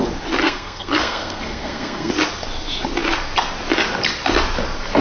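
Close-miked crunching and chewing of a mouthful of raw cucumber: irregular crisp crunches and wet mouth clicks. The sound cuts off suddenly near the end.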